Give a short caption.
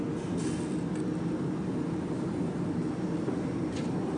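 Steady low hum from the running laser welding machine, with scattered light metallic clicks as an Allen key and clamp parts on the laser cavity are handled.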